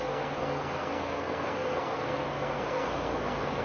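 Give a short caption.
Tour boat's engine running steadily under way, a constant drone with a steady hum.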